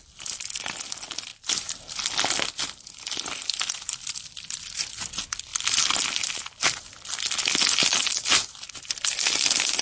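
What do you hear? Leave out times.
Clear slime packed with small beads being squeezed, pressed and stretched by hand, giving dense crunchy crackling and popping that swells with each squeeze.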